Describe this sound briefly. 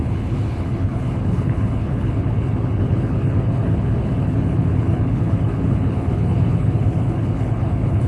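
Route bus heard from inside the cabin while under way: a steady engine drone and road rumble.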